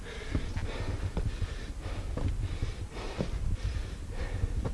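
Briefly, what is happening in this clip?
A climber breathing hard while scrambling up steep rock.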